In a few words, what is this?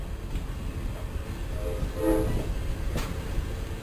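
train horn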